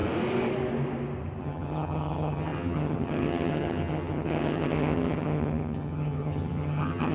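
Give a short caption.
Megalodon monster truck's supercharged V8 engine running loud and revving up and down as the truck drives across the dirt arena floor.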